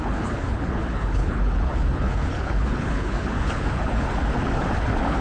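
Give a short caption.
Steady road traffic noise: cars on the roads around a flyover junction.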